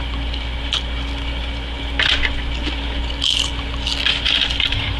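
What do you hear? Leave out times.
Eating sounds: chewing and lip-smacking on a fish sandwich, with scattered clicks and a few longer crinkles of aluminium foil, over a steady low hum.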